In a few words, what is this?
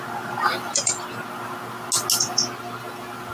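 clicks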